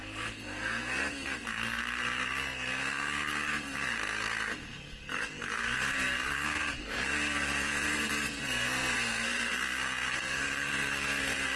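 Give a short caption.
Honda CRF230 dirt bike's single-cylinder four-stroke engine under way, revving up and down as the rider works the throttle and gears. It holds steadier for a stretch.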